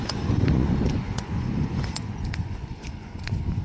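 Footsteps of a person walking along a paved road, a scatter of irregular light clicks over a low, uneven rumble.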